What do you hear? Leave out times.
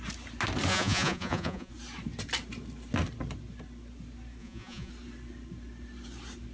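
Handling noise around a glass-fronted reptile enclosure.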